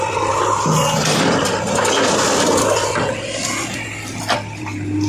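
A backhoe loader dumps a bucket of earth into a steel tractor trolley. A heavy thud comes as the load lands, about a second in, then loose soil clatters for a second or so. A sharp knock follows near the end, all over the steady hum of a diesel engine.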